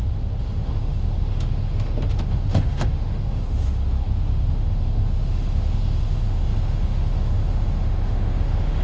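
Steady low rumble heard from inside a car's cabin in a Ryko Radius HT touchless car wash bay, with a few light ticks about one and a half to two and a half seconds in.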